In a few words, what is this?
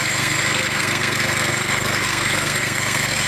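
lawn mower engine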